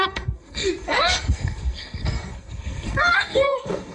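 A child's excited high-pitched cries: a short one at the start, a steeply rising squeal about a second in, and another rising and falling cry just after three seconds. Low bumps and rustling from the phone being handled come in between.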